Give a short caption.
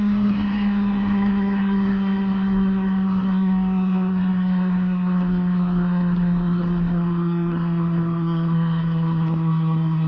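Audi S4's built 2.2-litre AAN turbocharged five-cylinder through a full 3-inch exhaust with a resonator and no muffler, coming off the throttle at about 135 mph.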